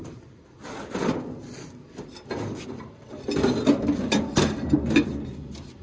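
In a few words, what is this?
metal brackets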